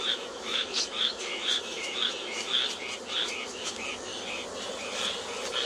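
Honeybees humming around an opened hive, under a high chirp from some calling creature that repeats evenly about twice a second.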